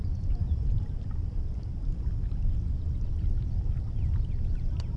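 Low, steady rumble of wind buffeting the microphone, with a faint, steady high-pitched tone above it and one sharp click or splash about five seconds in.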